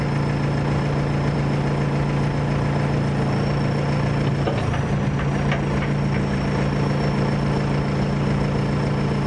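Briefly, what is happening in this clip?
Caterpillar 420 backhoe loader's diesel engine running steadily, heard from inside the cab, with a thin high whine over the engine hum.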